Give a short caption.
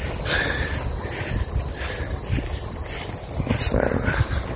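Steady high-pitched chorus of insects, an unbroken pair of tones, over a low rumbling noise.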